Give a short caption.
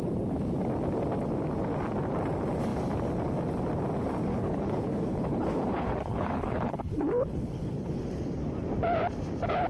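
Strong wind buffeting the microphone, with sea water washing against the ship's hull, a steady heavy rush throughout.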